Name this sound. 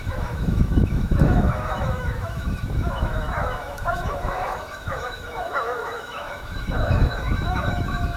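dog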